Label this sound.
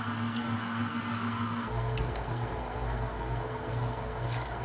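3D printer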